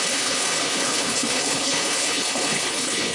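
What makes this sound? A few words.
sink water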